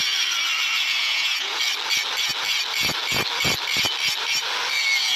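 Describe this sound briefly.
Angle grinder grinding a steel billhook blade: a high-pitched whine with rapid rhythmic pulsing as the disc is worked along the blade.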